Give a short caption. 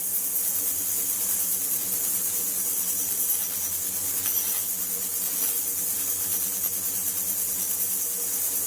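Ultrasonic tank with its transducers driving the water: a steady low hum with several overtones and a steady high hiss.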